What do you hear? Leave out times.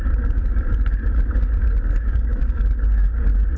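Mountain bike climbing a gravel road, heard through the mounted action camera: a loud, steady low rumble of tyres on gravel and vibration through the mount, with no breaks.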